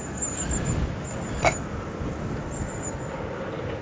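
Gusty wind buffeting the microphone outdoors, a steady irregular low rumble, with one sharp click about one and a half seconds in and a few faint, high, short chirps.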